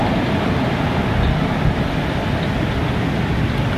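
Steady outdoor background rumble and hiss with no distinct events.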